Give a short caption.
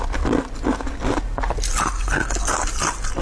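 Thin ice set with pomegranate seeds being bitten and chewed.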